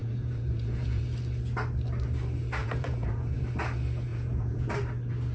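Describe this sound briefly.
Scattered small clicks and clinks from a hand lug-crimping tool, a copper cable lug and heavy red battery cable being handled.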